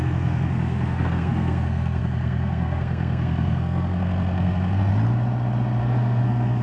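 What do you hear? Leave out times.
Case 4-390 four-cylinder diesel engine of a 1994 Case 580 Super K backhoe running steadily.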